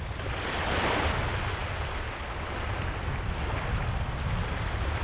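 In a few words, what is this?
waves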